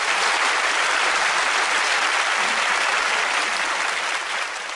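Audience applause that swells at the start and holds steady, then stops abruptly near the end.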